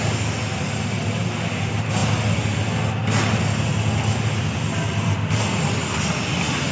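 Hand spray bottle spraying liquid onto a concrete floor to clean up cat droppings, over a steady low hum.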